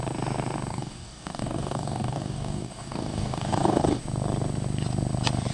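Domestic cat purring loudly and continuously, the purr swelling and dipping with each breath in and out.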